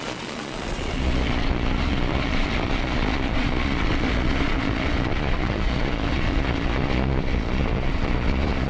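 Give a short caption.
KTM 890 Adventure's parallel-twin engine running steadily under way, a constant drone mixed with wind rush.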